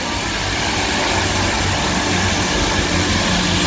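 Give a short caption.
Road traffic on a rain-wet street.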